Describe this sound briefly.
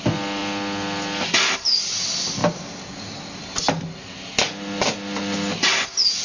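Welder laying short spot welds on a car's sheet-steel floor and inner sill.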